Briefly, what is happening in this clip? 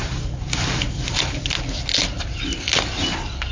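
Knife cutting through fresh cauliflower stalks and leaves being snapped and torn off: a string of irregular crisp snaps and cracks with leafy rustling between them.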